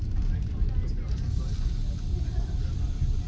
inside interregio train, next stop unna, afternoon, fahrgeräusche, stimmen der reisenden, bahnhofsansage des zugbegleiters
soundmap nrw:
social ambiences, topographic field recordings
12 August 2008, ~13:00